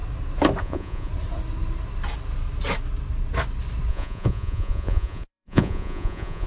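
A handful of sharp plastic clicks and knocks from handling the trim pieces and filter housing in a car's engine bay, over a steady low rumble. The sound cuts out completely for a moment near the end.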